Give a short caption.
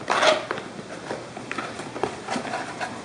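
Cardboard box being opened by hand.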